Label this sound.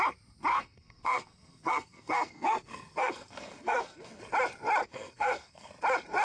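dog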